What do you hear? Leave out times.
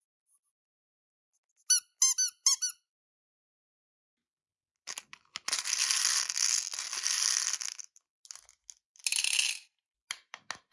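Soft vinyl squeeze toy squeaking as fingers squeeze it, about fifteen short bending squeaks, some in quick pairs and triples.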